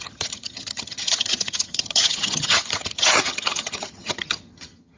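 A foil trading-card pack wrapper being torn open and crinkled by hand: a dense run of sharp crackles that stops about a second before the end.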